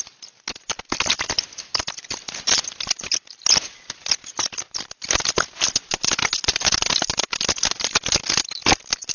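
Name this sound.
hand rubbing wood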